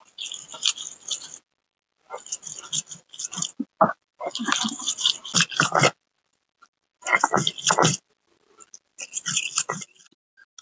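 Stone roller rubbed back and forth over a grooved stone grinding slab, crunching a coarse masala of roasted coconut, onion and tomato into paste. The strokes come in short gritty clusters with brief pauses, loudest around the middle.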